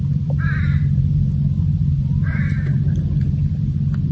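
A crow cawing twice, about a second and a half apart, over a steady low rumble.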